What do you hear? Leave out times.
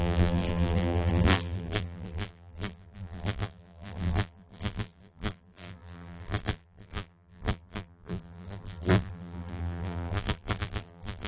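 Hand staple gun firing staples one after another, fastening mat material to a wooden board: many sharp metal snaps in irregular clusters.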